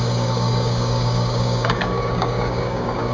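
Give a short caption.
Drill press running steadily while its spinning abrasive tool grinds an engine-turned swirl into a metal dashboard insert.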